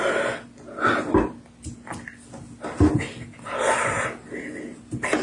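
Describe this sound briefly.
A man's breathy, wheezy mouth and breath noises while he signs.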